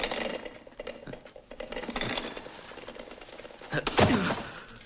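A man's wordless cries and grunts over scuffling and knocks, with a loud, falling cry about four seconds in as he is thrown or falls.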